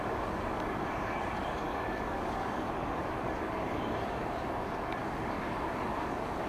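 Steady distant rumble of a diesel locomotive depot, even throughout with no distinct events.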